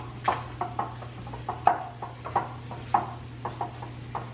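Hands tossing catfish pieces in cornmeal fish breading in a glass bowl: irregular soft taps and clinks of fish and fingers against the glass, over a steady low hum.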